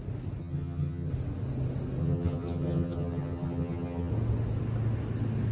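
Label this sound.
pickup truck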